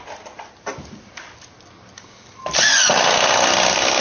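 Cordless drill driving a screw into framing lumber: a few light clicks and taps, then nearly three seconds in the drill spins up and runs steadily to the end.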